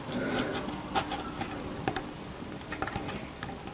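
Soldering iron working on a small LED driver circuit board during desoldering: faint, irregular small ticks and clicks.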